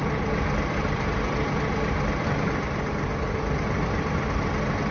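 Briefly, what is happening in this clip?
Scania G 560's V8 diesel idling.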